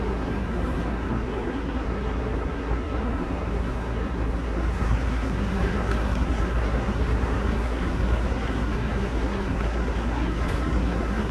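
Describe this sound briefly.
Steady hum and rumble inside a CTrain light-rail car, with faint steady whining tones from its running equipment.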